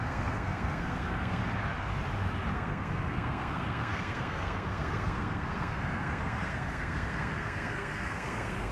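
Steady freeway traffic noise, an even wash of passing vehicles with no single event standing out.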